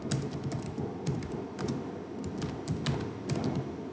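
Computer keyboard being typed on: a run of irregularly spaced key clicks as a short command is entered.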